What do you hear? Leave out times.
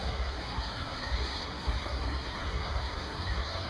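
Shallow river water running steadily, under a low, fluctuating rumble.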